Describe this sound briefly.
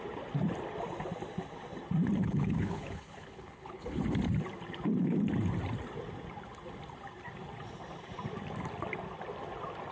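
Scuba divers' exhaled bubbles from their regulators heard underwater.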